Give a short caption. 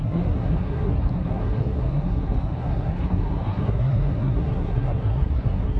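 Kawasaki Z900's inline-four engine running under way at a steady note for most of the stretch.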